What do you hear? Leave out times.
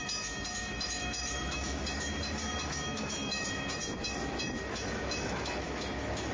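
A grade-crossing warning bell rings in rapid, even strokes while an EMD GP18 diesel locomotive approaches on the track.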